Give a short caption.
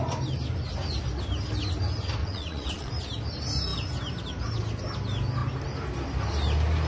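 Chickens calling.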